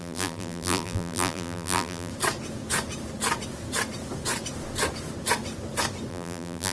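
Fiskars Easy Action fabric scissors snipping through a thick terry-cloth hand towel, about two even cuts a second.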